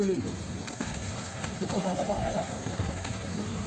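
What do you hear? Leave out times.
Concrete pump running steadily while concrete pours from its hose into a trench form.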